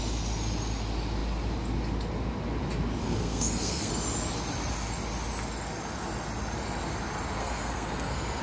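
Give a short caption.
Alstom AGC regional railcar running into the station, getting louder as it approaches.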